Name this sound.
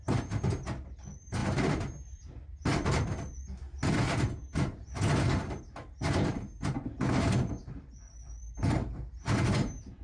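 hole saw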